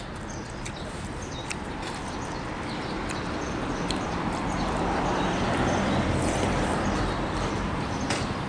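A vehicle passes: its noise swells to a peak about five and a half seconds in and then fades, with a low engine hum under the loudest part. A few sharp clicks stand out.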